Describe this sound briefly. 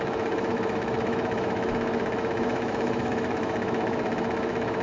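Film projector running: a steady mechanical whirr with a constant hum tone that never changes.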